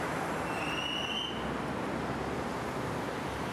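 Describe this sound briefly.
Blue CPTM electric multiple-unit commuter train approaching on the curve, a steady running noise.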